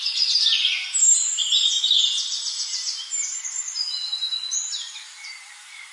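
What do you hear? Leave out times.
A songbird singing.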